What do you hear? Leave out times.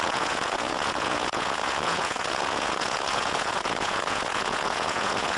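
Off-road vehicle's engine running hard on a dirt track, its revs rising and falling, heard from an onboard camera under a loud, even noise.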